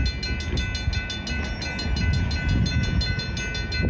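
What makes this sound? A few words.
train horn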